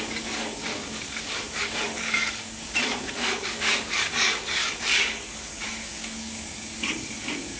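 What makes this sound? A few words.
paintbrush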